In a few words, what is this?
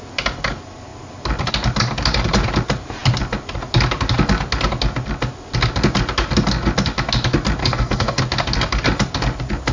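computer keyboard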